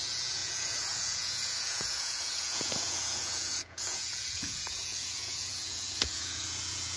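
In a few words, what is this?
aerosol spray can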